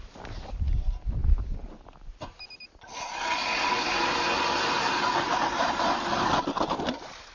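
StrikeMaster Lithium battery-powered ice auger drilling through lake ice: the electric motor runs steadily with the blades cutting ice for about four seconds, then slows to a stop. A brief double beep sounds just before it starts.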